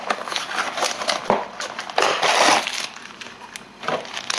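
Blind-box packaging being handled: crinkling and rustling of a foil bag with scattered clicks, a sharp click about one and a half seconds in and a louder crinkle just after two seconds.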